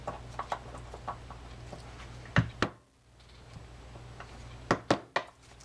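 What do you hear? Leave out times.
Small hammer tapping a pin punch to drive out the retaining pin that holds the gear sleeve on a Penn Peer 209 reel's bridge.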